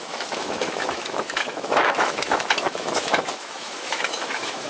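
Steady rush of wind and water on a sailing ship's deck, with scattered sharp clicks and knocks throughout.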